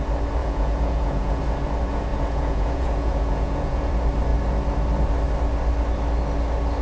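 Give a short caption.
Steady low hum with an even hiss and a few faint steady tones, the background noise of running workshop equipment, unchanging throughout.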